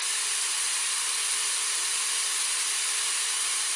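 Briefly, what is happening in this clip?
Central Machinery portable electric pipe threader running in reverse, backing its die off a freshly cut pipe thread.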